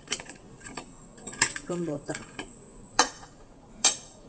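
Metal fork and spoon clinking and scraping against a plate while eating. There are four sharp clinks, and the last two ring briefly.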